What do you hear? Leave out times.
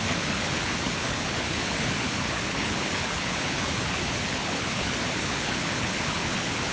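Nugget Falls, a large waterfall, pouring down rock ledges and crashing onto rocks and shallow water: a loud, steady rush of falling water with no breaks.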